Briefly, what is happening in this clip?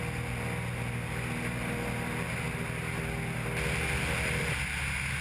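Maule M4 floatplane's piston engine and propeller droning steadily in flight.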